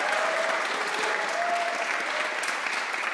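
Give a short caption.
Audience applauding.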